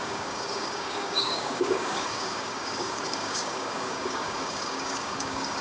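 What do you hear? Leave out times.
Pigeons cooing in low, repeated phrases.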